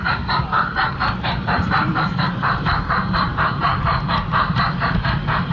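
LGB garden-scale model train running along its track: a steady, rapid chuffing of about five even beats a second over a low rumble of wheels and motor.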